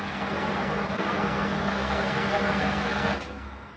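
Hotpoint NSWR843C washing machine working partway through a 40°C wash, a steady hum with a rushing noise that cuts off a little over three seconds in, leaving a low rumble.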